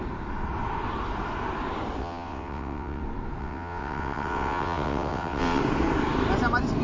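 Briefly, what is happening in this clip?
Highway traffic going by close at hand: a steady low rumble with vehicles swishing past one after another.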